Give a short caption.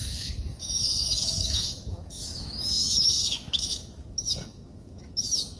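Young macaque calling.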